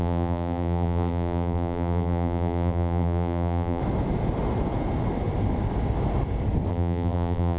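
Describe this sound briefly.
Suzuki GSX250R's parallel-twin engine through its standard exhaust, running steadily at cruising speed, mixed with wind and road rush.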